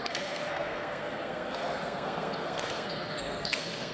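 Hand pelota rally: the hard leather ball smacking off the frontón wall and players' bare hands, several short sharp impacts ringing in the hall over a steady murmur of the crowd.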